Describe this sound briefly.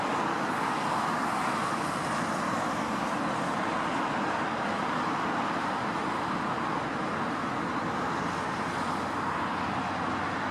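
Steady roar of an Airbus A380's four jet engines on final approach, heard from the ground, holding an even level throughout.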